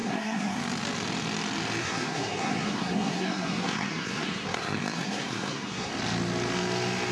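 Several racing go-karts' Briggs & Stratton Animal four-stroke single-cylinder engines running at speed together, their overlapping tones rising and falling as the karts pass and lift for the corners.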